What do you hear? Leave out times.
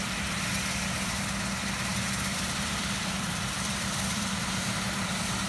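John Deere combine harvesting soybeans: a steady engine drone with machinery noise, growing slightly louder as the combine comes closer.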